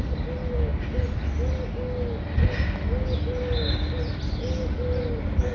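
Dove cooing over and over in an even rhythm, short and longer notes alternating about twice a second, with faint chirps from small birds and a low rumble underneath.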